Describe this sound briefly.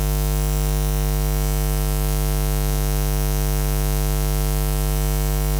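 Steady electrical mains hum, a low buzz with a stack of overtones that does not change.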